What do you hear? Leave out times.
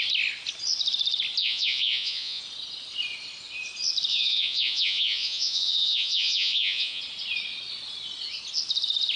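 A small songbird singing.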